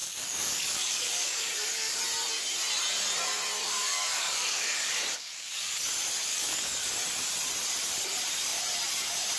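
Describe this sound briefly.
Angle grinder cutting into the rusted sheet-steel deck of a mini lawn tractor mower.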